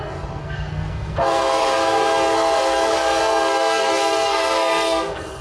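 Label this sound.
train horn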